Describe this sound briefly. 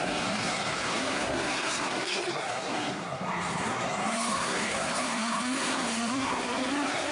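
Two drift cars, a Nissan and a BMW, running in tandem: their engines rev up and down again and again at high rpm, with continuous tyre squeal and skidding.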